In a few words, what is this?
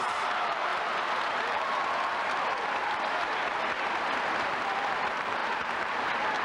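applause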